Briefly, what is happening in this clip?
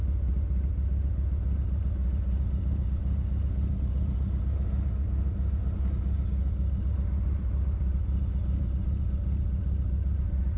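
1985 Harley-Davidson FXRT's Evolution V-twin idling steadily while the bike stands still, a loud, even low beat with no revving.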